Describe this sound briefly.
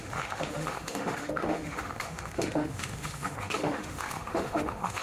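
A pot of lechon paksiw at a boil, the broth bubbling and sloshing as a metal ladle stirs through the pork, with scattered light clicks throughout.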